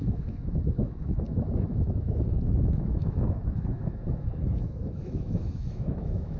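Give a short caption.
Wind buffeting the microphone on open water: a low rumble that swells and drops in gusts, with a few light knocks scattered through.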